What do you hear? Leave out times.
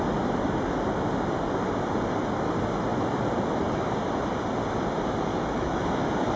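River Greta in flood: fast, muddy floodwater rushing steadily past the bank.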